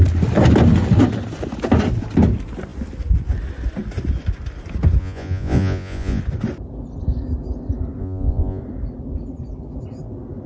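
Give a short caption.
Lambs feeding at a metal trough.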